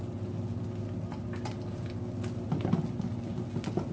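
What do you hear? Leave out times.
Food frying in a stainless steel wok: a steady sizzle, with a metal spatula scraping and tapping against the pan as cooked rice is tipped in and stirred through fried onion and egg.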